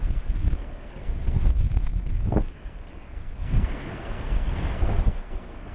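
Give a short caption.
Wind buffeting the microphone in gusts over the rush of ocean surf washing through a rocky tide pool.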